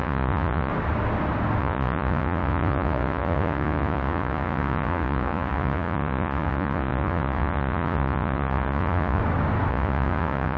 Rheinpark Bilk, Düsseldorf, Deutschland - Düsseldorf, Rheinturm, open platform
At the open, outdoor platform of the tower. A more long recording of the dronelike sound of the city traffic. Also some doors banging at the platform entrance.
This recording is part of the exhibition project - sonic states
soundmap nrw - topographic field recordings, social ambiences and art places
Düsseldorf, Germany, 22 November